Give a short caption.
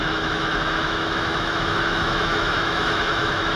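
Wind rushing over a motorcycle-mounted camera at road speed, with the motorcycle engine's steady drone underneath, its note creeping slowly up in pitch a few times.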